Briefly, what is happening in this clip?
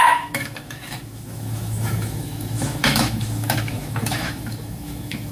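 Metal spoon clinking and scraping against an aluminium pot while dough balls fry in hot oil, with a faint sizzle underneath.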